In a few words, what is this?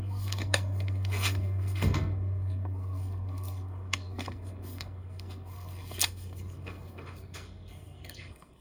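screwdriver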